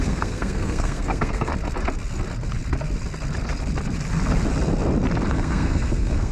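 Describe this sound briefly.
Mountain bike riding fast down a loose dirt and gravel trail. The tyres crunch and rumble over stones, and the bike rattles and clicks over the bumps, under a steady rush of wind on the microphone.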